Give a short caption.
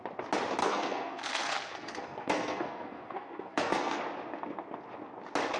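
Fireworks going off.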